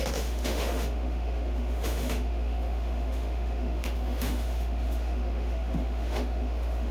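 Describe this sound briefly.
A knife slicing packing tape on a cardboard shipping box, with scattered scrapes, rasps and clicks as the cardboard flaps are handled. A steady low hum runs underneath.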